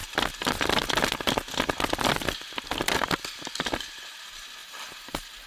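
Paintball markers firing in rapid strings, a dense crackle of shots for about three seconds that then thins to scattered single pops.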